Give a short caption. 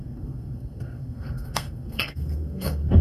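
Short scratchy strokes of a small edge brush through hair, a few separate strokes.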